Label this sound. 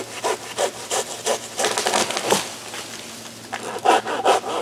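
wood rubbing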